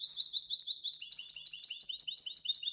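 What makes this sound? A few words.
goldfinch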